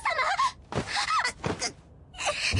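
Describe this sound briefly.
A girl's pained gasps and strained cries, in a string of short breathy bursts, some with a high wavering pitch.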